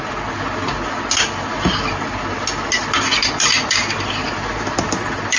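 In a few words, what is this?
spoon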